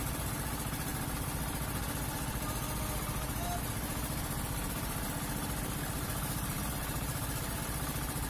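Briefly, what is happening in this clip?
Outrigger fishing boat's engine running steadily under way, a constant low drone.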